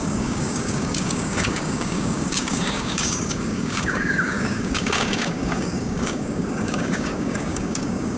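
Scattered light clicks and clinks of camp cooking gear being handled, over a steady low rumble.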